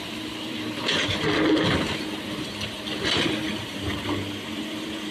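Mechanical clicking and rattling over a steady low hum: a burst of rattling clicks about a second in, then a single sharp click a little after three seconds.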